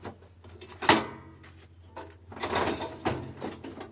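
Hand tools being rummaged through and moved about on a workbench. A sharp metal clink about a second in rings briefly, followed by a spell of clattering and knocking.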